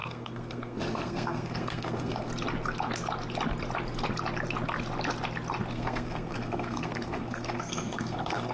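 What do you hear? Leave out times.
Pembroke Welsh corgi lapping water from a ceramic bowl: an irregular run of quick wet laps and small splashes.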